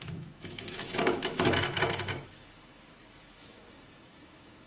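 Knife cutting through the crisp crust of an air-fried polenta piece on a wooden board: a quick run of dry crackling crunches that stops about halfway through.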